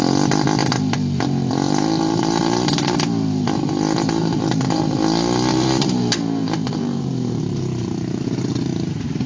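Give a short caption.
Small motorcycle engines labouring under heavy loads of rice sacks in deep mud, their revs rising and falling over and over.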